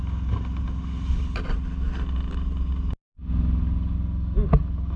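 A fishing boat's engine running steadily, a constant low hum with an even drone above it. The sound cuts out completely for a moment about three seconds in.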